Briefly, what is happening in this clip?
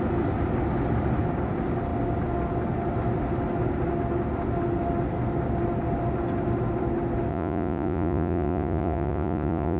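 BB 67400-class diesel-electric locomotive running steadily under power, heard from inside its cab as a continuous engine drone.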